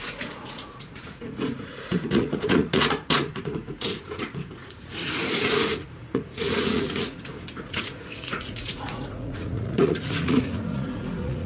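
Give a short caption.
Tape being peeled off painted paper, with the paper sheets handled and laid down on a wooden board.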